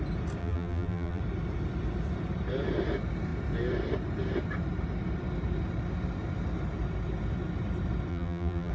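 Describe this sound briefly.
Steady low rumble of a canal tour boat's engine, heard on board while cruising.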